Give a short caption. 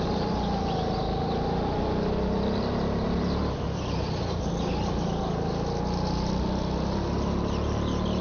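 Go-kart engine running hard through a lap, its pitch dropping as it slows for corners and climbing again on the straights.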